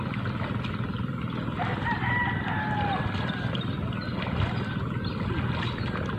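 Rooster crowing: a few drawn-out calls about a half to two and a half seconds in, over steady background noise.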